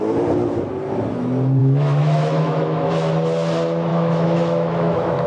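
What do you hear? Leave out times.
Ferrari Enzo's V12, very loud through a Larini decat and Tubi exhaust, accelerating hard.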